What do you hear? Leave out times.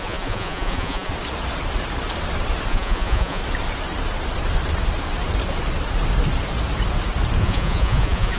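Steady rain with scattered drop clicks over a low rumble that swells a few times.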